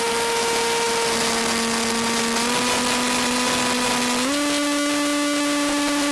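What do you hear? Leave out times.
Electric motor and pusher propeller of a Multiplex FunJet Ultra RC jet in flight, heard close up from a camera on board: a loud, steady whine that steps up and down in pitch with the throttle.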